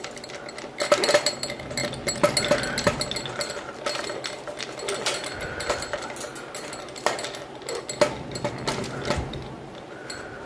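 Irregular small clicks, taps and rattles of plastic and wooden toys on a parrot cage's wicker ring as an Indian ringneck parrot climbs over them and they are handled.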